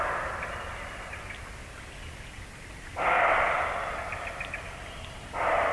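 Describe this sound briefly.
Deer barking.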